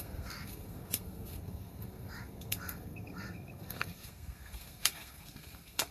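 Crows cawing several times, short separate calls, over a low rumble that fades about four seconds in. Sharp clicks and snaps are scattered throughout.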